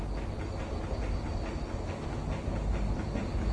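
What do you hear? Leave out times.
Diesel rail-yard switcher (shunting tractor) running as it moves slowly along the yard tracks: a steady low engine rumble with an even, rapid ticking clatter.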